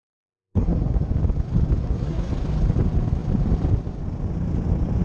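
Hire go-kart engine running at speed, heard on board with wind on the microphone. It cuts in suddenly about three-quarters of a second in, after a moment of dead silence, then holds steady.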